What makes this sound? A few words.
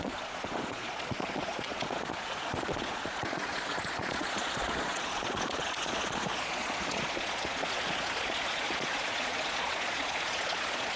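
footsteps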